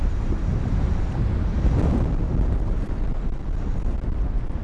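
Strong wind buffeting the microphone, a steady loud low rumble.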